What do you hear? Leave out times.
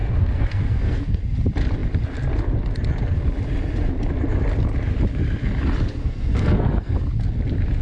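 Wind rushing over the microphone and tyres rolling on a dirt forest trail as a mountain bike is ridden along it, with frequent short knocks and rattles from the bike over bumps.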